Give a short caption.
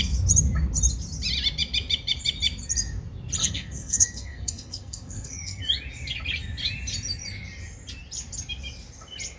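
Several songbirds singing at once, with overlapping chirps, fast trills and rapid runs of repeated notes.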